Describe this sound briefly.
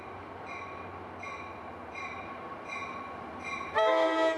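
NJ Transit push-pull commuter train's horn on the leading cab car sounding four blasts, each a chord of several tones, the first two longer and the last two shorter.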